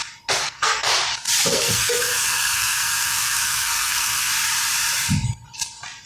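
Water running steadily from a kitchen tap for about three and a half seconds, to fetch water for the meat, then cutting off; a few light clicks come before it and a dull thump just after it stops.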